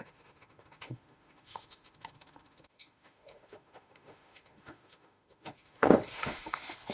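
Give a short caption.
Small handling sounds on a wooden workbench: scattered light taps, clicks and cloth rubbing as small brass and glass parts are wiped with a rag.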